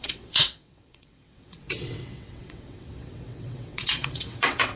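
Scattered sharp clicks and light knocks from handling a pillar candle in a perforated stainless steel cutlery holder and lighting it. The loudest click comes about half a second in, and a cluster of clicks comes around four seconds in.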